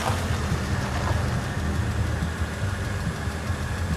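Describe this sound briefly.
Car engine running low and steady as the car pulls up.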